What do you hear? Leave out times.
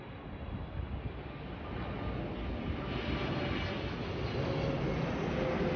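Boeing 777-300ER's twin GE90-115B turbofan engines passing low overhead on landing approach.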